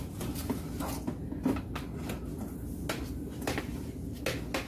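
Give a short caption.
Light scattered clicks and knocks of small kitchen items being handled and set down on a granite countertop.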